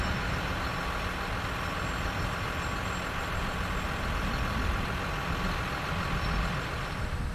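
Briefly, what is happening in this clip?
John Deere 6215R tractor and Dewulf potato harvester running.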